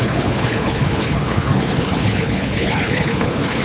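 Heavy vehicle engine running steadily, a low continuous rumble with no change in pace.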